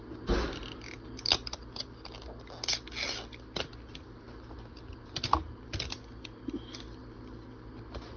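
Thin plastic shrink-wrap being peeled off a Mini Brands capsule ball by its tear-strip zipper: irregular crinkles and crackles of the plastic, with a few sharper clicks from handling the ball.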